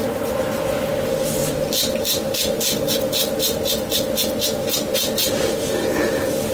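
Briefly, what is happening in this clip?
Titanium safety razor scraping through lathered stubble in short, faint strokes. A few strokes come first.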